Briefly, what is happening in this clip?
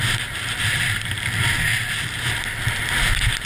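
Skis hissing through deep powder snow in swelling surges, with a few sharp knocks.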